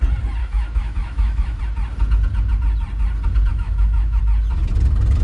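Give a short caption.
Cold start of an old Case rough-terrain forklift's engine.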